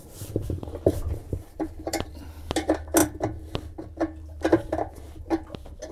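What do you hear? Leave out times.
A 7/16 wrench clicking and clinking against the bolt that holds a GE washing machine's agitator coupling as the bolt is loosened.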